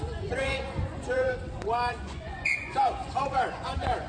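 Children's high-pitched voices calling out and chattering, with quick repeated syllables near the end, and one sharp tap a little before two seconds in.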